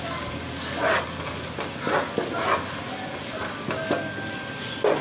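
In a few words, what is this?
frying food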